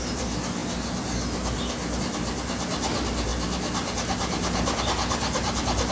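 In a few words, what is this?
paintbrush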